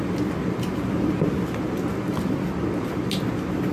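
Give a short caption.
Eating sounds: wet chewing and a few sharp clicks of a fork and fingers at a foil food tray.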